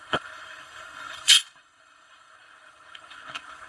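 A single loud, sharp plastic snap about one and a half seconds in as the plastic gearbox casing of a TOMY clockwork toy motor pops apart, with a faint click near the end.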